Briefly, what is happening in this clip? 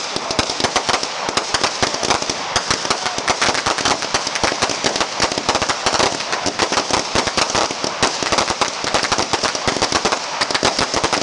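Fireworks firing in a continuous barrage: rapid crackling and popping of small bursts over a steady hiss as shells launch and burst overhead.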